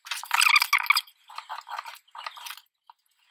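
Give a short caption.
Craft knife drawn along a clear acrylic square rule, cutting diagonally through patterned paper to miter a frame's corners: a series of short scraping strokes.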